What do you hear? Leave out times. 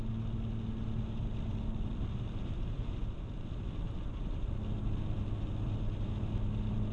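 Car engine and tyre noise heard from inside the cabin while driving uphill on a mountain road: a steady low engine hum over road rumble.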